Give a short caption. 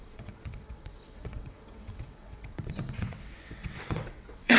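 Computer keyboard typing in scattered short runs of keystrokes.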